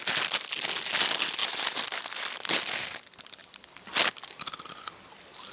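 A clear plastic bag crinkling and rustling as it is handled, for about three seconds, then one sharp crackle about four seconds in and a few quieter ones after it.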